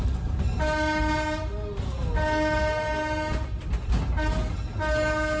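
Locomotive horn sounding the grade-crossing signal: two long blasts, a short one, then a long one, each a single steady note, over the low rumble of the moving train.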